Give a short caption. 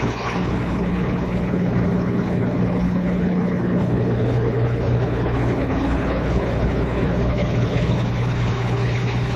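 Atlas Copco XRVS976 25-bar portable diesel air compressor running.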